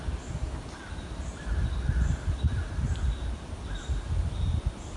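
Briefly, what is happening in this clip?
Crows cawing in several short runs of calls.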